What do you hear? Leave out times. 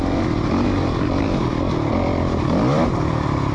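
2019 Suzuki RM-Z450 dirt bike's single-cylinder four-stroke engine, fitted with a Yoshimura RS-12 full exhaust, running under way. The revs rise and fall over and over as the throttle is worked and the bike shifts gears.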